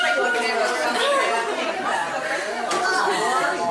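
Several people's voices talking over one another in a room: overlapping chatter with no clear words.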